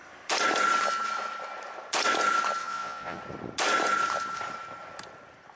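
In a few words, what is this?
rifle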